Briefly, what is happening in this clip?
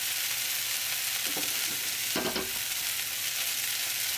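Hamburger steak patty sizzling in a hot cast-iron skillet.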